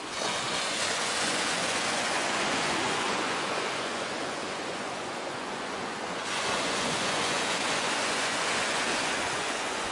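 Black Sea surf washing and breaking against a stone shore ledge, a continuous rushing that grows louder about half a second in and swells and eases with each wave. Wind buffets the microphone.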